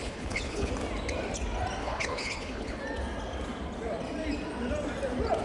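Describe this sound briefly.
Badminton doubles rally echoing in a large sports hall: repeated sharp racket strikes on the shuttlecock and thuds of players' footwork on the court. Voices call out here and there in the background.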